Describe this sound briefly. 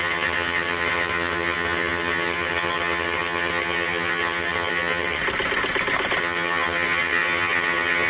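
Wilesco D-18 toy steam engine running fast.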